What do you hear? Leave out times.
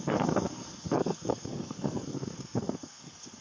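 Wooden bee package being shaken over an open hive to dump the bees onto the frames.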